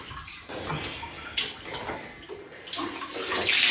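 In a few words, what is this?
pouring water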